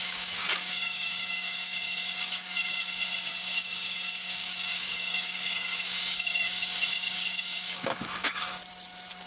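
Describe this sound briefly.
Handheld Dremel rotary tool running with a steady high whine, its sanding drum shaping a small wooden intarsia piece.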